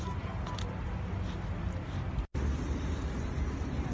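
Steady outdoor background noise with a low rumble. It drops out for an instant about two and a half seconds in, then carries on.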